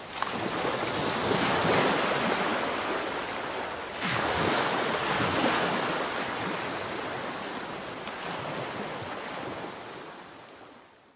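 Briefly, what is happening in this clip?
Ocean surf washing onto a sandy beach.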